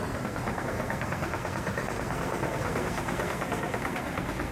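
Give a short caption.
Street traffic.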